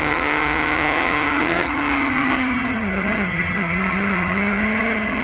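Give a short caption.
A Formula SAE race car's engine heard from on board, revving up and down as the driver lifts and gets back on the throttle through the cone-lined corners.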